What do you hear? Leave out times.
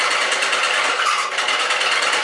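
Gear and disc mechanism of Timchenko's electrotachyscope, an early motion-picture apparatus, running with a steady mechanical whirring clatter.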